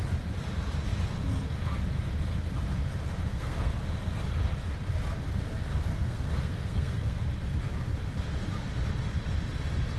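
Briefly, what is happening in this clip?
Freight cars, empty-looking open gondolas and a covered hopper, rolling past on the rails with a steady low rumble of wheels on track.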